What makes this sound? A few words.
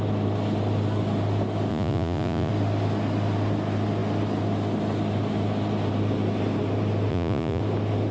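motorboat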